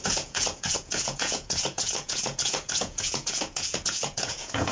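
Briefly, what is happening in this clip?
A deck of oracle cards being shuffled by hand.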